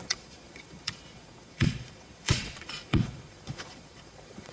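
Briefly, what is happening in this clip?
Axe chopping a wooden stick on a stump chopping block.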